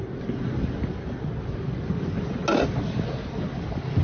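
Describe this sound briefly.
Boat engine running under way, with a steady rumble of wind and water.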